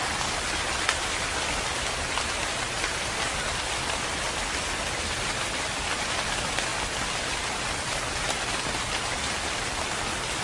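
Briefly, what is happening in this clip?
Steady rain falling on leafy foliage, an even hiss with a few sharper single drop ticks now and then.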